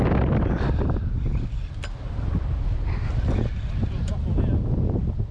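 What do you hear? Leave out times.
Wind buffeting a camera microphone on a boat at sea, a steady low rumble with the wash of waves against the hull.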